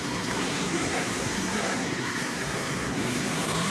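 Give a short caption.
Several electric RC dirt oval race cars with 17.5-turn brushless motors run laps together: high motor whines rise and fall as the cars pass, over a steady wash of noise.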